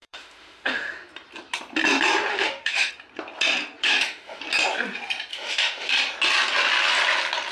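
Metal spoon stirring and scooping cooked water snails in an aluminium pressure cooker pot, the shells clinking and clattering against each other and the metal. Scattered knocks start about half a second in and build into a dense rattle near the end.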